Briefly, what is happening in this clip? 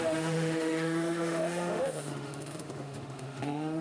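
Bilcross race car engines running hard on a dirt track, the engine note rising and falling with the throttle as the cars corner.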